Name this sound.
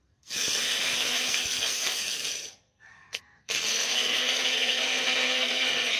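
mixer grinder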